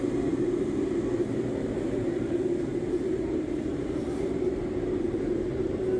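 Steady, loud roar with a constant hum from the blower-fed burner firing a large frying kadai.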